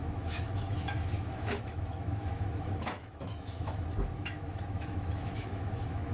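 Steady low machine drone in a glassblowing workshop, with scattered sharp clicks and clinks of metal tongs and shears working the hot glass.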